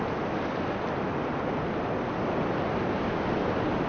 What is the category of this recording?
Soundscapes > Nature